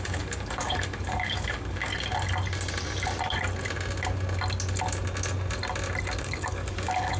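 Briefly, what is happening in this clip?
A thin stream from a kitchen faucet trickling into a stainless steel sink, with irregular plinking drips and splashes.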